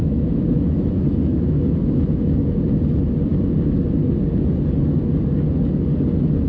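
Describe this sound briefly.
Steady low drone of an Airbus A320 in flight, engine and airflow noise heard inside the passenger cabin.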